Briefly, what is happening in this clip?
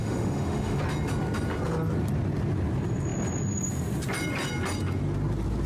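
A heritage electric tram with its original trucks and electrical equipment, heard from the driver's platform as it runs along street track. There is a steady rumble of wheels on rail, with a motor tone that rises and falls with speed.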